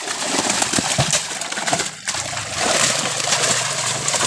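Water splashing and sloshing as fish thrash in a seine net and are handled by hand, with many short slaps. A low steady hum comes in about halfway through.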